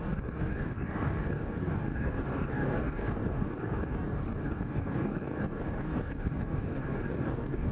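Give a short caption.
Kawasaki Z1000's inline-four engine cruising steadily at highway speed, its exhaust running on the pre-muffler box alone with the tail tips removed, under steady wind noise.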